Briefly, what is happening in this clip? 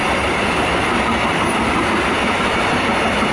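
Long intermodal container freight train passing at speed.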